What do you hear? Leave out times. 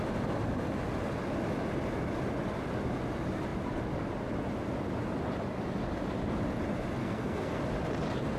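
Rough surf and churning boat wake water in a tidal inlet, with wind buffeting the microphone.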